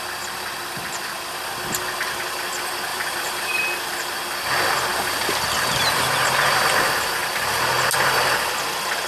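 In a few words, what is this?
vehicle engine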